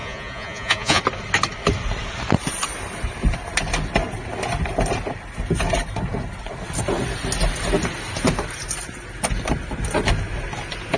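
Irregular clicks and taps of a dash cam power cable being pushed by hand into the gap between a car's headliner trim and the windscreen.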